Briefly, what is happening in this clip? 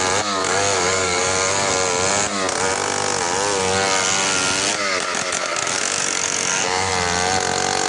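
Large two-stroke chainsaw running at high revs while ripping lengthwise through a hardwood log.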